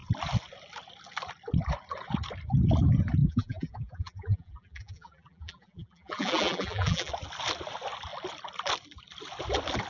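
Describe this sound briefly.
Water splashing and sloshing in irregular surges, with scattered knocks.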